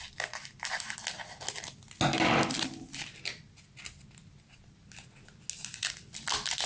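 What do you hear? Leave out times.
Foil wrapper of a trading-card pack being cut with scissors and pulled open.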